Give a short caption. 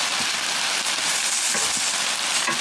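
Sausages sizzling on a barbecue grill, a steady hiss, with a few short clicks as metal tongs turn them against the grill.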